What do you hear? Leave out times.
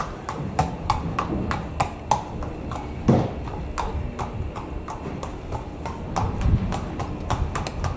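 A horse's hooves clip-clopping at a walk on concrete.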